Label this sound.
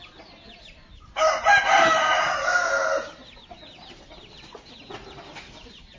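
rooster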